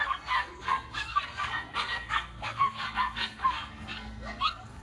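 A litter of puppies yipping and whining: a steady run of short, high yelps, several a second, overlapping one another.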